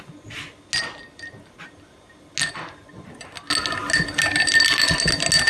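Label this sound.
spoon on glass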